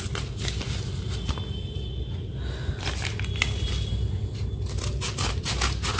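Paper mailer envelope crinkling as it is handled, then scissors cutting along its edge in short runs of crisp snips and crackles from about three seconds in.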